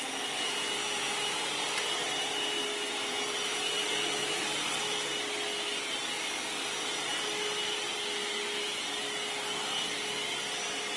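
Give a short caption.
Eureka Brushroll Clean Technology AS3401A bagless upright vacuum cleaner running on carpet: a steady rushing motor noise with a constant high whine over it.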